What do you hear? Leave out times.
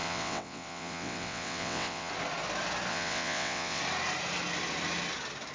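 Gen V side-loader garbage truck running while its hydraulic arm lifts and tips a green-waste bin: steady engine and hydraulic noise, a rising whine as the arm goes up.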